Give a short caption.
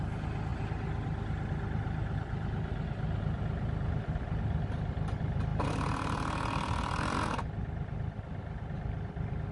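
Compact tractor's engine idling steadily with a low rumble.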